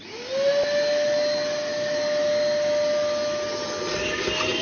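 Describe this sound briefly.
Parkside PWD 12 B1 wet and dry vacuum: faint plastic clicks and rustles as its foam filter and motor head are fitted.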